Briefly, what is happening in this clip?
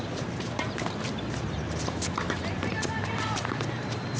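Tennis rallies on a hard court.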